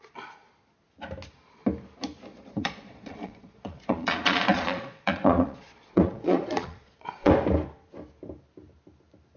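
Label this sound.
power tool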